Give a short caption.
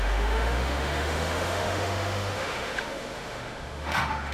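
Die-cast toy tow truck and toy car rolling across a plastic playset, a low rumbling of small wheels on the plastic road.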